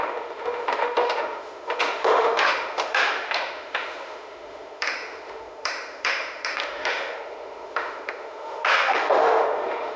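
A string of irregular sharp clicks and knocks, some with a short ring, from a UPVC wardrobe being handled: its doors, latches and lock opened and shut.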